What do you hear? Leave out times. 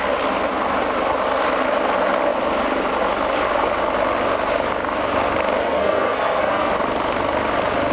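Large twin-engine offshore helicopter hovering low over the ground, its rotors and turbines making a steady, even noise.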